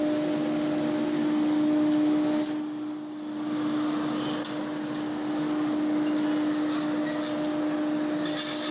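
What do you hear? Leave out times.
A workshop dust collector running steadily.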